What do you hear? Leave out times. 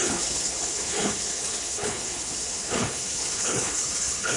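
Steam locomotive pulling away: a loud steady hiss of steam from the open cylinder drain cocks.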